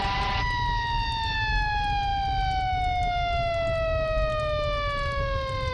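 Siren wailing: its pitch rises briefly, then falls in one long slow glide from about half a second in, and cuts off abruptly near the end.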